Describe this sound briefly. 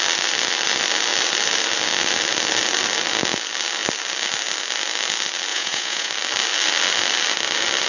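MIG welding arc from a Millermatic 350P running a square-groove butt weld on mild steel at 20 volts and 220 inches per minute wire feed.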